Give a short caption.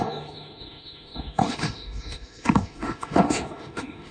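Tennis ball struck back and forth with rackets in a rally: sharp pops of ball on strings.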